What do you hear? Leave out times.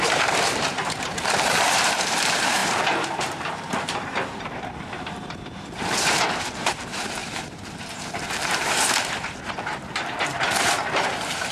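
Heavy construction equipment tearing down a house: the structure crunches and breaks apart in repeated loud bursts over the machine's steady engine.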